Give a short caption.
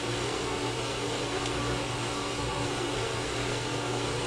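Steady low hum and hiss of a room with a computer running.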